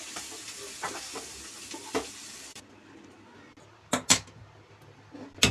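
A spatula scrapes fried potato and cauliflower out of a hot steel pan into a steel bowl while the food still sizzles. About halfway in, the sizzle stops abruptly, followed by a few sharp metal knocks of cookware, the loudest near the end.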